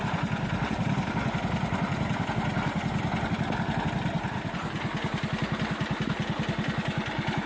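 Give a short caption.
Massey Ferguson 185 diesel tractor engine running steadily under load while pulling a rotavator through dry field soil, with a fast even beat.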